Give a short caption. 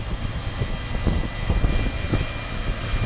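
Claas Lexion 450 combine harvester running, its engine drone and the steady whine of its threshing works growing louder as it comes in close, with sharp knocks and rattles in the later part.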